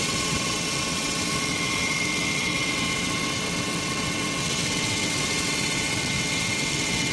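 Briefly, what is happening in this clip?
LP32 hydraulic wall saw running its diamond blade through a reinforced concrete roof beam: a steady, loud mechanical whine with several held tones over a rushing noise.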